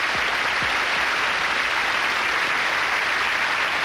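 Large audience applauding steadily in a hall.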